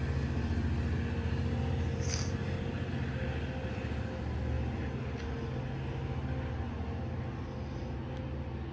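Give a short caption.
Passenger train pulling away from the station platform: a steady low rumble and hum of the train moving off, slowly fading as it recedes.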